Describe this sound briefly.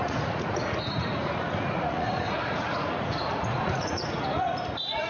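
Hall ambience at a busy multi-court volleyball tournament: a constant din of many voices, with volleyballs being hit and bouncing, heard as frequent sharp smacks.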